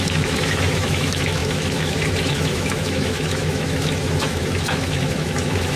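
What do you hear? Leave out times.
Food deep-frying in a pot of oil at low temperature: a steady sizzle with a few sharp pops.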